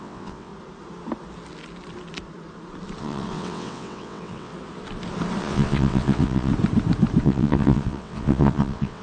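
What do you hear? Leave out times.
Swarm of honeybees buzzing as a wooden swarm trap box is shaken out over an open hive.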